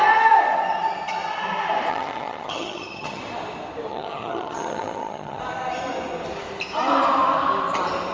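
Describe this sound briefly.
Badminton rallies in a large hall: sharp smacks of rackets striking the shuttlecock and footfalls on the court, with players' voices calling out between and during the points.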